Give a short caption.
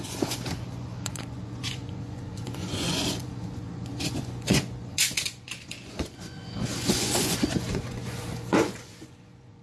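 A large cardboard shipping box being pulled open by hand: cardboard flaps and tape scraping and rustling, with three sharp knocks spread through.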